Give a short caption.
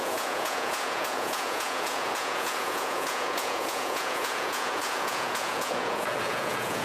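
Stainless-steel drum roasting machine running, its rotating drum tumbling sesame seeds with a steady hiss over a steady whine from the drive.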